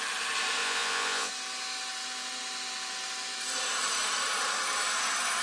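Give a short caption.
Belt grinder running.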